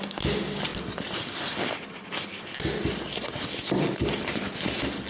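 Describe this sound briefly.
An old gear gaiter's material being crumpled and pulled off its plastic frame by hand: irregular rustling and crinkling with many small clicks and snaps of plastic.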